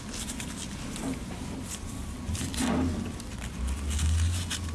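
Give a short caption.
Handling sounds of the plastic sensor sockets and plugs on an AP-7000 water-quality probe being twisted tight with a fabric lanyard: a few soft knocks and scrapes.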